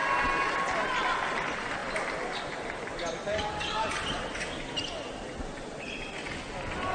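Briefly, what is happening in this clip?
Indistinct voices echoing in a large arena, with fencers' footwork thudding on the piste.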